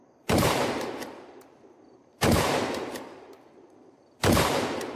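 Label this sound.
shotgun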